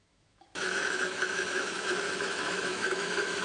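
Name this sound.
power tool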